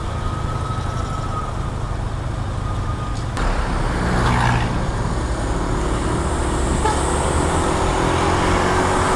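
Bus on the move: steady engine and road rumble, with a single click about three and a half seconds in and an engine hum that comes up more clearly in the second half.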